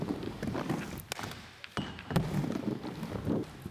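Inline skate wheels rolling over the wooden ramps of a skatepark bowl, with a rumble broken by several sharp clacks and thumps, the loudest about a second in, near the middle and near the end.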